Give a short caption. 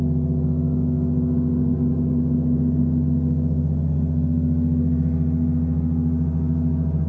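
Large gongs played continuously with mallets: a steady, deep drone with many ringing overtones, no separate strikes standing out.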